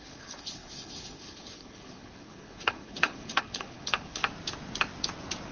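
Stone roller crushing and grinding ingredients on a flat stone grinding slab: a low grinding rub, with a run of sharp clicks and cracks about three a second over the second half.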